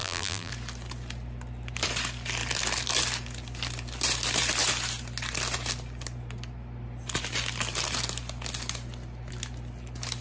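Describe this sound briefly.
Small clear plastic bags of round diamond-painting drills crinkling and rustling as they are handled, in irregular bursts.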